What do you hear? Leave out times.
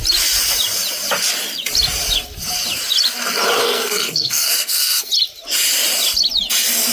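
Chickens clucking amid scraping and knocking from things being handled.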